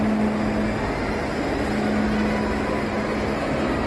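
Indoor shopping-mall atrium ambience: a steady wash of distant crowd murmur and ventilation noise, with a low hum that fades in and out a couple of times.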